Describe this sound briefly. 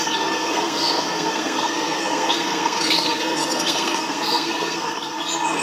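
Table-top wet grinder running steadily, its stone rollers turning in the rotating steel drum as they grind soaked chillies and turmeric into masala paste.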